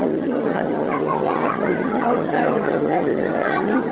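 Shoppers and stall-keepers chattering, many voices overlapping at a steady level with no single voice standing out.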